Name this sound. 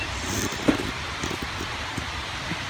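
forest ambience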